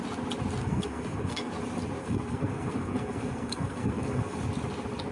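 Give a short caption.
Eating by hand: fingers mixing rice and chicken curry on a banana leaf and mouth chewing, with a few scattered small clicks over a steady low hum.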